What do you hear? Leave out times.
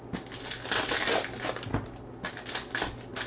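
Plastic wrappers of trading card packs crinkling and tearing as they are opened by hand, in irregular bursts of rustling, with the cards handled between them.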